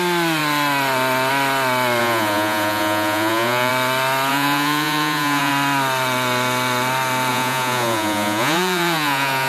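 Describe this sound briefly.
Husqvarna 450 two-stroke chainsaw cutting through a log at full throttle, its pitch sagging and recovering as the chain bites into the wood.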